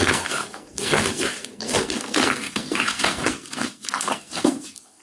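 A mass of slime squeezed and kneaded by hand, giving a dense run of crackling, popping squelches that stops about four and a half seconds in.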